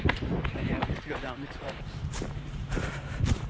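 Running footsteps, a series of quick irregular impacts, with a person's voice heard briefly around the middle.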